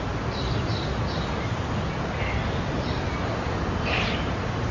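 Outdoor street ambience: a steady low rumble of distant traffic, with a few faint, short high chirps from small birds.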